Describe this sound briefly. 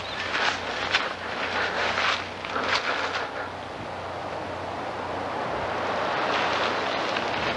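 Outdoor ambience: rustling and wind noise.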